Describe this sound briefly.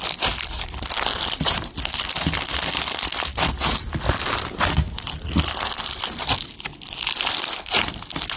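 Bead-filled crunchy slime squeezed and kneaded by hand: a dense crackling and popping as the beads press and shift against each other, with short pauses.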